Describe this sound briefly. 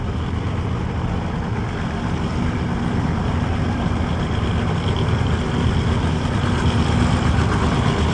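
A motor vehicle engine running steadily, growing gradually louder.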